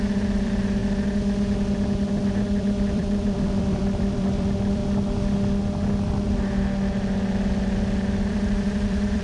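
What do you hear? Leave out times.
Quadcopter electric motors and propellers giving a loud, steady buzzing hum in flight, picked up by the camera mounted on the craft itself.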